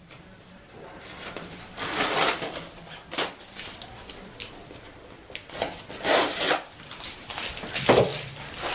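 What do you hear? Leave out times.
Polystyrene foam shipping box being handled and opened: bursts of foam scraping and rubbing against foam, with scattered taps and knocks of the box on the table.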